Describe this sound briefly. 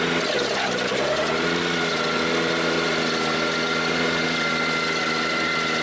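Ventrac 4520Z tractor engine running steadily while driving the KC180 stump grinder.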